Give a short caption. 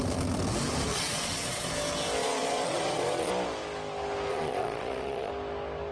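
Drag racing car engine holding a steady rev.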